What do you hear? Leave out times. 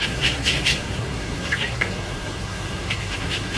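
Round watercolour brush dabbing and stroking wet paint onto textured watercolour paper.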